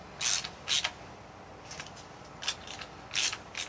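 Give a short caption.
Hand ratchet with a 10 mm socket clicking in several short runs as bolts are snugged down by hand, ahead of torquing.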